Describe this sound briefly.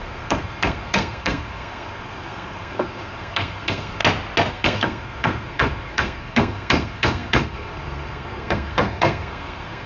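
Hammer striking wood.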